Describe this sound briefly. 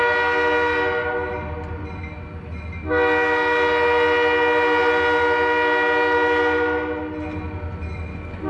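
Approaching EMD SD40-2 diesel locomotive, with a low engine rumble throughout.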